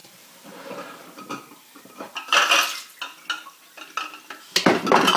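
Glass beer bottles clinking and knocking against each other and a steel pot as they are handled, with the loudest clatter near the end.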